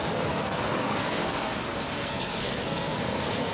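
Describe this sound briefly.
Surf breaking on a sandy beach.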